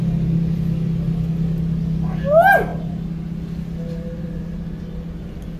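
Hill myna giving one short call about halfway through that rises and then falls in pitch. Behind it, a low engine hum fades away over the first few seconds.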